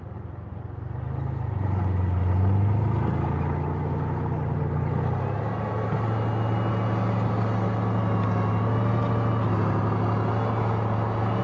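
WZT-2 armoured recovery vehicle's V12 diesel engine revving up about half a second in as the tracked vehicle drives off, then running loud and steady under load, with a thin high squeal rising in pitch near the end.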